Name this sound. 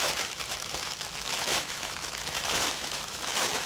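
plastic bag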